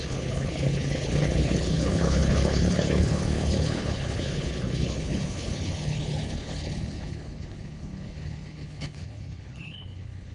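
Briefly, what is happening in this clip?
A motor vehicle passing by.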